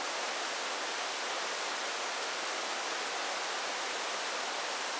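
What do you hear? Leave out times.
Jōren Falls, a 25 m waterfall, pouring into its plunge pool: a steady, unbroken rush of falling water.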